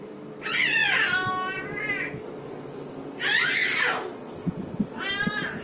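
Baby making three high-pitched squeals, each sliding in pitch, about half a second in, halfway through and near the end.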